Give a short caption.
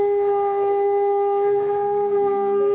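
Conch shell blown in one long, steady note held throughout.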